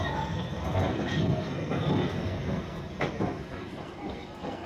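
Inside a moving Sounder commuter train coach: the steady rumble of the wheels and running gear on the track, with scattered clacks and knocks.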